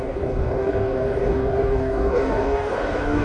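Wind rumble on a helmet-mounted microphone with a steady whine from a Super73 electric bike's motor while riding. The whine drops a little in pitch past halfway as the bike slows to a stop.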